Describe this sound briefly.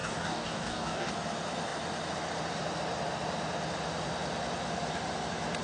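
Canadian Pacific 9375, a GE ES44AC diesel-electric locomotive, idling with a loud, steady low rumble and pulse.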